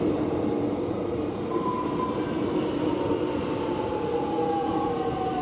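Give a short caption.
Electric suburban train slowing into the station: the traction motors whine in several tones that fall steadily in pitch.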